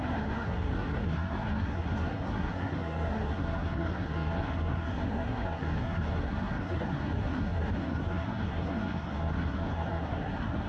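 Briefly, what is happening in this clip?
Electric passenger train running steadily at speed, heard from inside at the rear: a continuous rolling noise of the wheels on the rails with a steady hum, and no regular clickety-clack.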